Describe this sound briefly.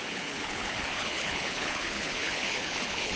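Shallow stream running over rocks: a steady rush of water.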